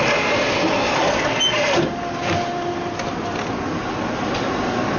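Tomra Uno reverse vending machine running as it takes in and handles a plastic bottle, a steady mechanical whir that drops a little about two seconds in.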